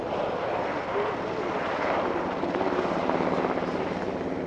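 US Coast Guard HH-60 Jayhawk helicopter flying past low, its main rotor beating in rapid pulses over the steady whine of its twin turboshaft engines. It grows louder about three seconds in.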